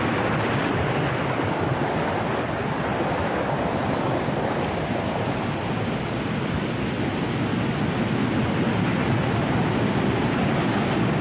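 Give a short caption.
Cetina River water rushing and cascading over rocks in a steady roar of white water.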